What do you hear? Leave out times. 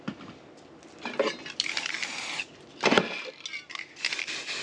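Aerosol spray paint can hissing steadily in long continuous sprays.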